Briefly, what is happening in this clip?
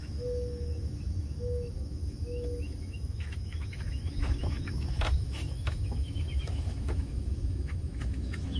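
Birds chirping and calling in short scattered phrases over a steady low rumble.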